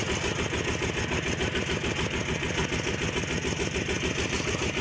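Single-cylinder diesel engine of a Cambodian two-wheel hand tractor (kor yon) running steadily while driving, a fast even beat of firing strokes.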